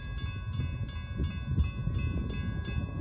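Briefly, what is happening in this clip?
Railroad grade-crossing bell ringing in a fast, even, steady beat, with wind rumbling on the microphone.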